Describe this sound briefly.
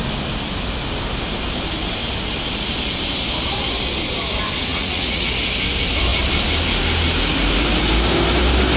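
Motor traffic passing on a city street over a steady hiss.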